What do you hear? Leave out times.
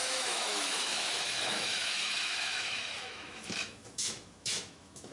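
Knocks and clatter of handling on a steel table.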